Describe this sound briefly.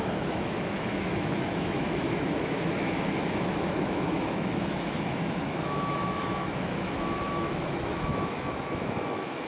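Jet engines of a Boeing 737 on the runway running steadily.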